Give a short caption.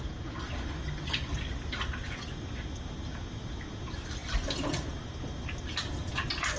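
Water dripping and splashing in a stainless steel sink while a wet kitten is bathed and handled, with scattered sharp splashes.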